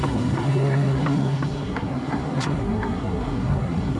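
Mercedes-Benz Actros truck's diesel engine running steadily as the truck creeps forward, heard from inside the cab, with the right indicator ticking about three times a second. One sharper click stands out about two and a half seconds in.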